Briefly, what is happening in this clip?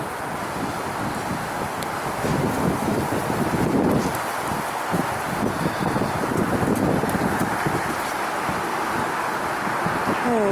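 Wind buffeting the microphone in gusts, with a few sharp clicks.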